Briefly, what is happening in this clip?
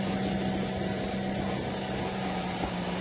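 A boat engine runs steadily with a constant low drone, under the rush of wind and water.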